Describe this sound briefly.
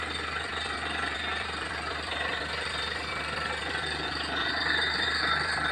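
Borewell drilling rig running steadily, its engine droning under a continuous rush of water and slurry flushed up out of the bore.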